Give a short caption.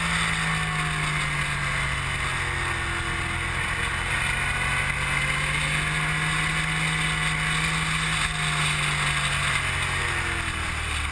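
Motorcycle engine heard from on board at speed, its pitch climbing and falling slowly as the rider accelerates out of turns and rolls off for the next, over heavy wind rush on the microphone.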